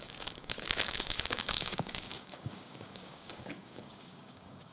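Foil wrapper of a One Piece Card Game booster pack crinkling as it is torn open, dense and crackly for about two seconds. After that come quieter scattered clicks of the cards being slid out and handled.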